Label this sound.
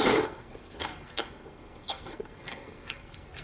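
noodle slurping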